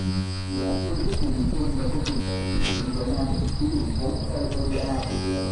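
Night insects, crickets, trilling steadily at a high pitch, under low murmured voices, with a couple of sharp light clicks, one at the start and one about two and a half seconds in.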